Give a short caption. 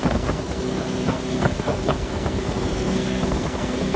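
Tow boat's engine running at a steady pitch while pulling a barefoot water skier, over the rush of spray and wind on the microphone.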